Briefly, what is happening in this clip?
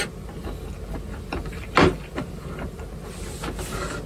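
Someone eating.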